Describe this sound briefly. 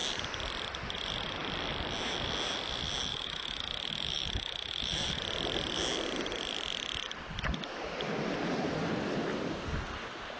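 Wind buffeting the microphone over small waves breaking and washing on a shingle beach.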